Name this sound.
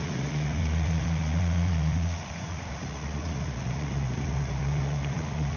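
engine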